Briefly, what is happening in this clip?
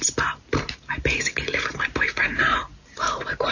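Whispering close to the microphone, broken by many small sharp taps and clicks of long fingernails on a clear plastic pump bottle.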